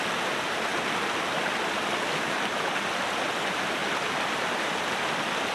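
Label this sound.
stream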